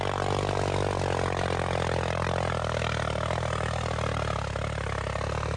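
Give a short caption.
Tractor diesel engine running hard and steady.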